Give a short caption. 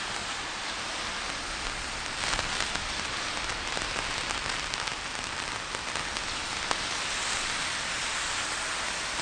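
Heavy rain falling steadily.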